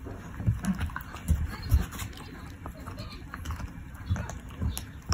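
Miniature schnauzer gnawing on a chew held in its paws: faint, irregular clicks and crunches of teeth, with a few soft thumps.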